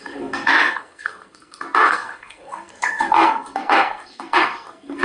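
Close-miked crunching of a chunk of Kyrgyz edible clay being bitten and chewed: about six crisp crunches, the first about half a second in and the loudest, the later ones coming roughly every half second.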